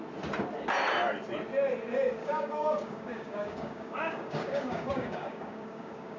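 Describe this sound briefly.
Metal knocks and clanks on an aircraft's riveted airframe as a crew works the wing box into alignment with the fuselage.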